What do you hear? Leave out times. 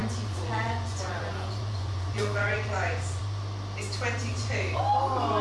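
Several people chatting quietly at a table over a steady low hum.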